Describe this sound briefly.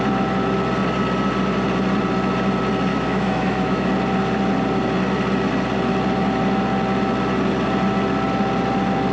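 Engine running at a steady speed.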